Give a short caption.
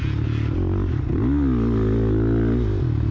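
KTM 450 dirt bike's four-stroke single-cylinder engine revving up and down as it is ridden hard over a rough dirt track.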